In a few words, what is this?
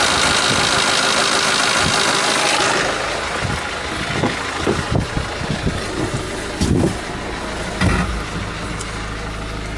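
diesel engine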